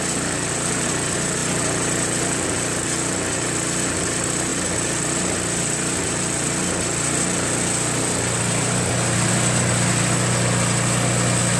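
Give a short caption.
Tecumseh 5 hp single-cylinder four-stroke engine on a Craftsman 524 two-stage snowblower running steadily.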